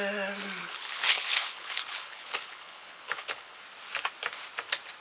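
Light, irregular clicks and taps, like typing on a keyboard, after a brief murmured voice and a short rustle near the start.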